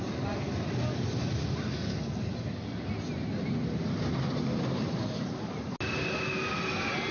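Steel roller coaster train rumbling along its track on the Icon launched coaster, with wind on the microphone. After a sudden cut about six seconds in, distant voices with rising and falling high calls are heard over the ride noise.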